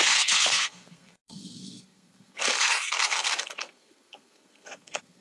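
Short bursts of rustling, scraping noise, a loud one at the start and another about two and a half seconds in, with a few faint ticks between them.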